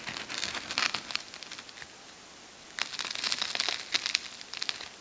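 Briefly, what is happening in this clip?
Crisp breadcrumb-crusted fried chocolate donut being pulled apart by hand.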